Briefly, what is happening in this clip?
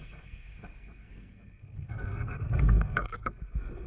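Scuba diver breathing through a regulator underwater.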